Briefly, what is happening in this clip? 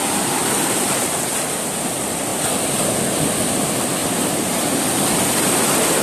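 Sea surf breaking and washing up a sandy beach, a steady rushing that swells and eases.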